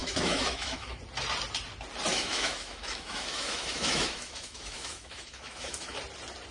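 Clear plastic wrapping on a rolled mattress crinkling and rustling as the mattress is unrolled, with louder crackles about half a second in, after about two seconds and around four seconds.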